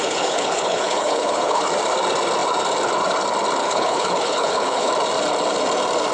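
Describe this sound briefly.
1/16-scale RC model tanks running: a steady mechanical drone from their electric drive and simulated engine sound units.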